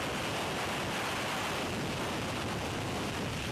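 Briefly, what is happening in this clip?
Freefall wind buffeting a skydiver's camera microphone.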